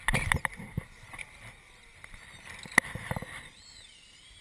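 Sharp clicks and knocks of a fly rod, reel and line being handled, thickest in the first second, with one loud click about three seconds in and a few more right after. A faint wavering whistle falls in pitch near the end.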